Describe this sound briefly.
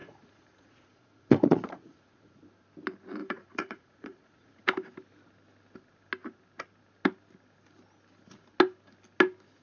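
Metal engine parts being tapped and knocked together during engine reassembly: a quick run of about eight sharp taps, a heavier knock.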